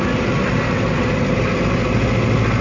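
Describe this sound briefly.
Steady car engine and road noise heard from inside a moving car.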